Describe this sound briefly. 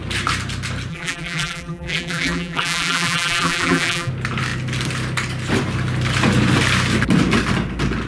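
Paper lantern lamp shade rustling and crinkling as it is handled and worked open on its wire frame.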